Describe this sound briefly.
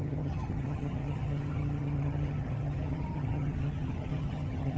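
A riverboat's engine drone heard on board while under way.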